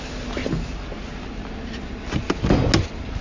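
Chevrolet Silverado engine idling low and steady, heard from inside the cab. About two and a half seconds in comes a quick run of sharp clicks, ending in a louder clack as the hood release lever is pulled.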